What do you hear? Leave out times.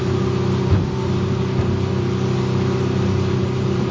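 250 hp Yamaha outboard running steadily at about two-thirds throttle, trimmed out, with the boat underway at speed.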